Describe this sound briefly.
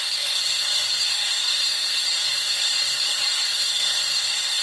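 Bridgeport milling machine running an end mill through a light dry cut across the face of an angle iron, a steady high-pitched whine.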